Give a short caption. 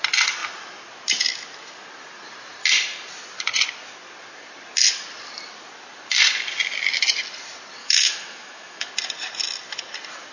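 Steel tweezers taking small brass key pins out of a dimple lock cylinder's plug and setting them into a plastic pin tray.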